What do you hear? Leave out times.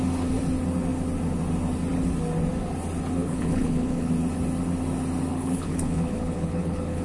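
Hyundai R220 crawler excavator's diesel engine running steadily under load, heard from the cab, with the hydraulics working the boom and grading bucket as it spreads soil. It is a continuous, even hum with no sharp knocks.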